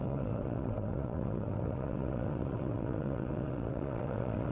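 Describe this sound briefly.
Caged dirt kart's small single-cylinder engine running hard at racing speed, heard from on board.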